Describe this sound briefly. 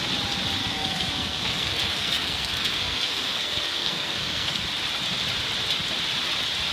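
Steady rain falling on the yard, trees and roof edge.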